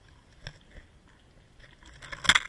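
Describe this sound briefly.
Water Wolf inline underwater camera rig on a fishing line, heard from inside its housing as it knocks and scrapes over stones on the seabed.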